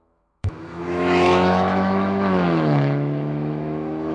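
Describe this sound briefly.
VinFast Lux A 2.0's turbocharged four-cylinder engine through an aftermarket RES exhaust, first faint.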